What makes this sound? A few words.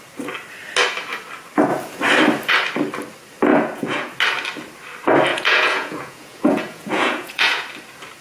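pie dish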